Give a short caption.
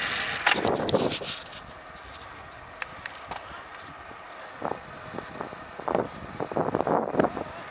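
Wind buffeting the microphone of a camera riding along on a road bike at about 25 to 30 km/h, in uneven gusts.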